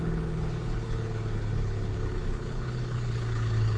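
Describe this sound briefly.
Jaguar F-TYPE R Coupé's supercharged V8 engine running.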